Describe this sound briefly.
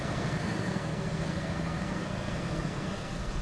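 Diesel railcar running along the line, heard from inside the car: engine and wheels on the rails make a loud, steady rumble. It starts as a deep rumble with regular clicks.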